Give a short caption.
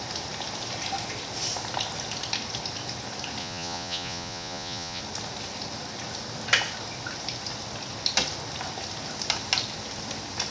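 Minced pork patties sizzling and crackling as they fry in oil in a frying pan, with scattered sharp pops and clicks.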